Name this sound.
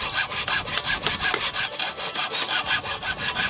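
handsaw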